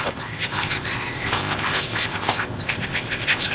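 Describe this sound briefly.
Utility knife slicing leather flush along the edge of a laminate panel: irregular short scraping cuts, with the blade meeting a tough spot in the leather. A faint steady hum sits underneath.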